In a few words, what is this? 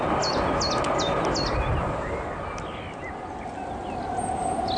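train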